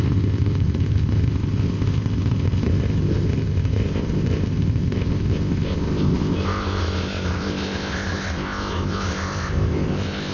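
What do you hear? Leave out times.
Trail motorcycle engine running steadily.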